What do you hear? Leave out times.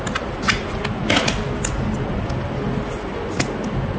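A clear plastic slime tub being turned over in the hands, giving about six sharp plastic clicks and taps.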